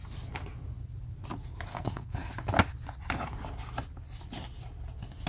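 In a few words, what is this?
paper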